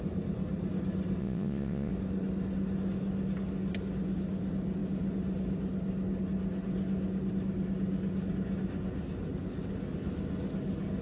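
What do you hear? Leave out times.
A car's engine and road noise droning steadily inside the cabin at road speed.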